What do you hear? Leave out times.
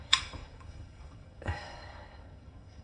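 Aluminium beer can being opened.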